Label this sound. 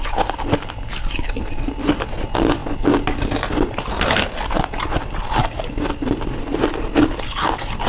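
ice chewing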